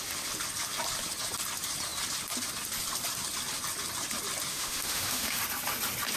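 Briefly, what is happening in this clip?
Knife chopping ingredients on a cutting board.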